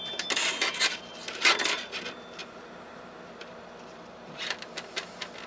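Small metal linkage parts clicking and rattling as they are handled and fitted at an RC gas engine's carburetor, in a few short bursts: around a half to one and a half seconds in and again about four and a half seconds in.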